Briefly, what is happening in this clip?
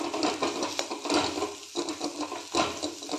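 Metal spatula scraping and knocking irregularly against a kadhai while stir-frying a mashed-potato filling in a little oil, with a light sizzle.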